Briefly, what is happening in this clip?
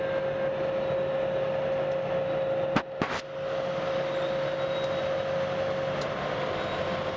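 Track-maintenance work train running past.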